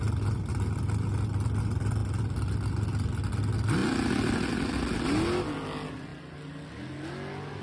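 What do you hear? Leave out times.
Fox-body Ford Mustang drag car's engine running with a steady, loud low drone at the starting line.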